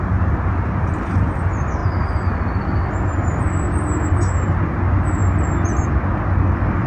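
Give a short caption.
Small songbirds giving many short, high, thin chirps and calls, scattered throughout, over a steady low rumble of background noise.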